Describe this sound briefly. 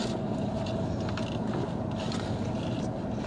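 Someone eating a loaded bagel: small bites, chewing and scattered light scrapes and crackles, over a steady faint hum.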